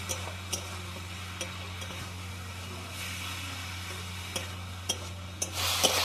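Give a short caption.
Food frying in a pan and being stirred.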